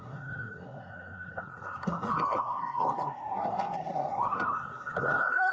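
Police car siren wailing: one slow fall in pitch, then a quick rise about four and a half seconds in, held high. Several sharp knocks and rattles in the middle, from the body-worn camera being jostled as the wearer moves.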